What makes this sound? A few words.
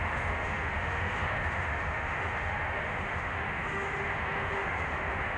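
road traffic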